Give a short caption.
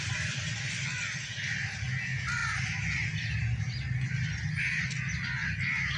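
Crows cawing again and again, calls following one another throughout, over a steady low rumble.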